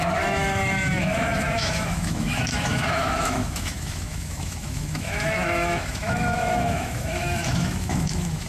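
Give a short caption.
Sheep bleating repeatedly, with about six bouts of long, wavering calls, some overlapping, over a steady low hum.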